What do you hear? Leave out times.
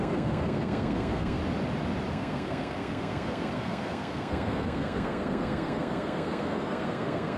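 Atlantic surf breaking and washing over a rocky shore, a steady rush of waves.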